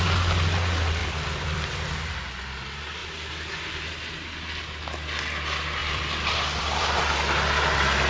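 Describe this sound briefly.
An off-road 4x4's engine running with a steady low drone and road noise.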